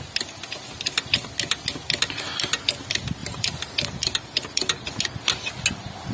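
Irregular metallic clicks and ticks, several a second, from a 15 mm open-end spanner working the control injector of a VW 1.9 TDI (AFN) diesel back and forth in its bore to ease it out after it has broken free. A louder click comes near the end.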